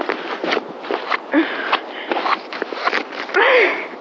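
Irregular soft taps and rustles of someone walking on sand with a handheld phone, then a short, loud, breathy vocal sound about three and a half seconds in.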